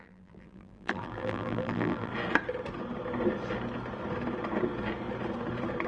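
Cold-pressed juicer: a click just after the start, then about half a second in its motor starts and runs steadily with a hum and gear whir.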